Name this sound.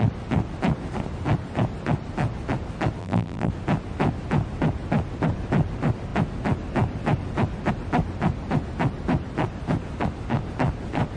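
fabric scratching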